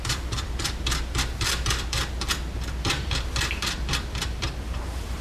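Wing nut being spun by hand off the threaded stud of a Briggs & Stratton small engine's air filter, giving rapid light clicks about five a second that thin out near the end.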